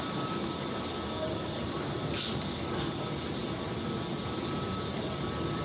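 Steady background hum of a large, nearly empty airport terminal hall, with a faint steady tone running through it and one short click about two seconds in.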